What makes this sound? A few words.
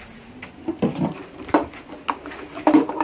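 object handling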